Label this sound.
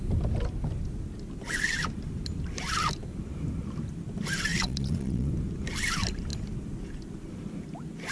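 water splashing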